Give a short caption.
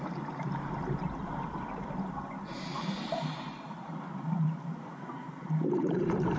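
Scuba diver's regulator breathing underwater.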